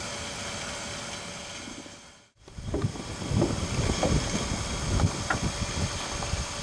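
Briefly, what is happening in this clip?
Small boat under way across a lake.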